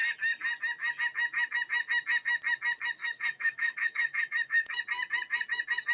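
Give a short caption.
Prairie falcon calling.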